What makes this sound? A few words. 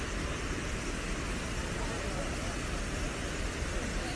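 waterfall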